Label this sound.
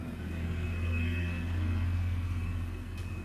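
rumble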